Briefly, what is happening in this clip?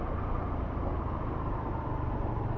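Yamaha YBR 125G's single-cylinder engine running steadily under a low rumble of wind and road noise as the motorcycle is ridden onto a bridge.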